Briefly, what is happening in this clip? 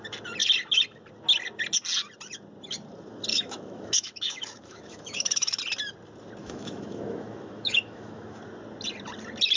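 A flock of budgerigars chattering in an aviary: quick, busy runs of high chirps and warbles come in repeated spells with short gaps.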